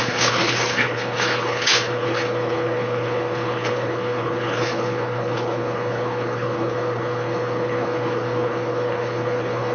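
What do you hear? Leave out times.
Steady hum of a ventilation fan motor with one constant tone, which does not change.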